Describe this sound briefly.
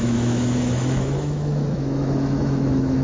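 Personal watercraft (jet ski) engine running steadily at speed while towing.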